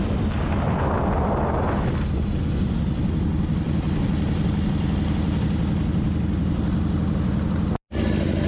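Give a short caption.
The air-cooled Evolution V-twin of a 1999 Harley-Davidson Fat Boy runs at a steady pace while riding.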